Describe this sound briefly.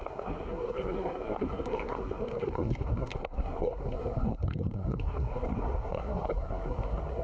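Muffled underwater noise picked up by a camera in a waterproof case: water sloshing and gurgling around the case, with a couple of sharp clicks.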